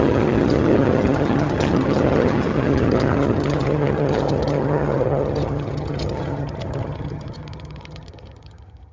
Wollankstraße, Soldiner Kiez, Wedding, Berlin, Deutschland - Wollankstraße 61, Berlin - Walking frame on cobble stone
Eine ältere Dame mit Hund schiebt ihren Rollator über die Pflastersteine - an der Hundeleine baumelt ein kleiner Metallring, der über den Stein schleift und dabei ein klingelndes Geräusch verursacht.